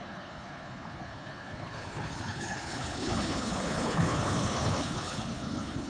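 Airbus A320-family twin-engine jet airliner on final approach, passing low overhead. Its engine noise builds to a peak about three and a half to four and a half seconds in, with a high whine that falls in pitch as it goes over, then it starts to fade.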